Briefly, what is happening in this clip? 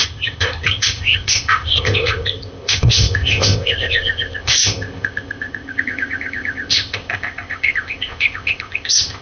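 A pair of budgerigars warbling and chattering, with frequent sharp chirps.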